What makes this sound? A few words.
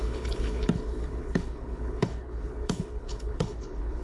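hatchet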